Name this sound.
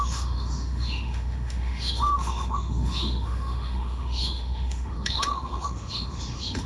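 bird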